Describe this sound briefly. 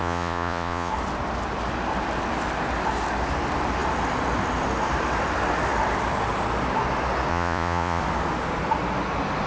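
Tram in motion: a steady running noise with a regular light ticking.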